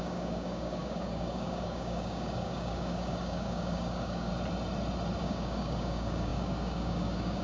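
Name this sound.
backhoe loader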